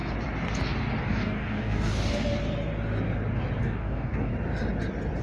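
Steady street traffic noise with a low, even engine hum, and a brief hiss about two seconds in.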